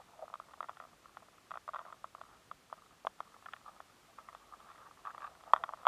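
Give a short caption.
Insect larvae gnawing inside stored grain kernels, picked up by a high-sensitivity sensor. The sound is an irregular crackling scrape with sharp clicks scattered through it, a few much louder than the rest.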